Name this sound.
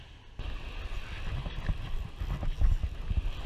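fishing reel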